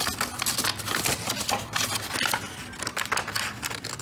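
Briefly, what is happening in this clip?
Scissors snipping through folded paper in a run of short, irregular cuts, with the paper rustling as it is handled and turned.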